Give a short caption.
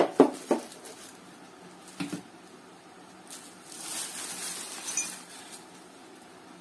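A hard plastic cookware handle clacks down on a table: three sharp knocks in quick succession.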